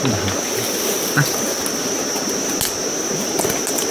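Insects singing as a steady high-pitched drone, with a few sharp clicks on top, the loudest about three-quarters of the way through.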